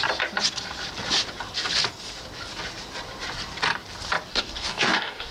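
Scattered knocks, clicks and scraping of wood and metal as a stop is set against the frame of a homemade circular-saw table to keep it from sliding.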